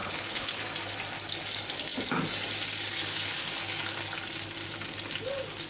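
Pureed tomatoes sizzling in hot oil and fried pepper paste in a frying pan, stirred and spread with a silicone spatula, with one brief knock of the spatula about two seconds in. A steady low hum runs underneath.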